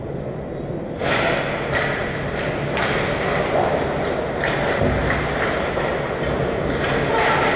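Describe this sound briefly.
Ice hockey play in an echoing rink: skate blades scraping the ice, with sticks and puck clacking and thuds off the boards.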